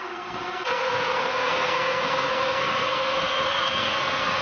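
The 12 kW hub motor of a 72-volt electric dirt bike whines under hard acceleration. The whine jumps louder and higher about a second in, as full power comes on, then climbs slowly in pitch as the bike gathers speed, over steady rushing wind noise.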